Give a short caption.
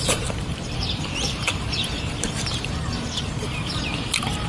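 Eating sounds: chewing crispy battered fried chicken and pineapple, with sharp clicks of a metal fork against a metal bowl scattered throughout.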